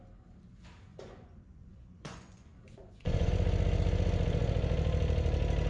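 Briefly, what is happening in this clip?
A few light knocks of metal tools.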